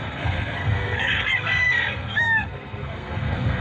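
A rooster crows once: a call of several linked notes lasting about a second and a half, starting just over a second in, over a steady low background din.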